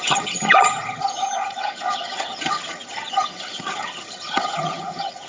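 A puppy's short, sharp yelp about half a second in, then faint rough animal noises and rustling as the dogs play.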